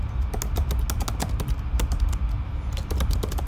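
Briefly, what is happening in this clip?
Typing on a computer keyboard: rapid, irregular key clicks throughout, over a low steady hum.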